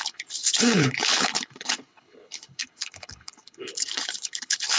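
A foil trading-card pack being torn open and crinkled in the hands, in scratchy bursts of crackling.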